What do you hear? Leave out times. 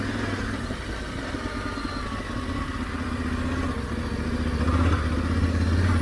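Motorcycle engine on the move, its pitch rising and falling as the throttle opens and closes.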